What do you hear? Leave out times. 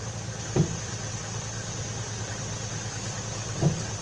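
Safari vehicle's engine running steadily at idle, with two short knocks.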